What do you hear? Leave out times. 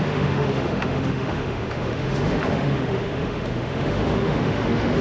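Jeep Wrangler TJ's engine running low and steady as it crawls along a rocky trail, with a few sharp clicks and knocks from the tyres on stones and the body.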